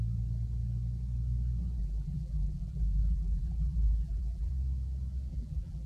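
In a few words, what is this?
engine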